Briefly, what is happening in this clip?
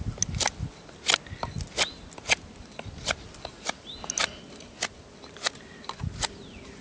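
Knife blade carving a wooden bow-drill spindle.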